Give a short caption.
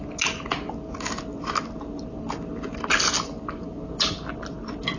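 Close-miked eating of barbecue chicken wings: irregular bites, crunches and chewing clicks, some sharper than others, over a faint steady hum.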